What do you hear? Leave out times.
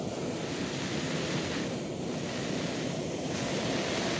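Wind buffeting the microphone.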